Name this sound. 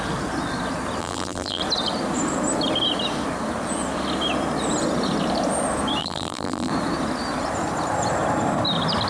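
jet aircraft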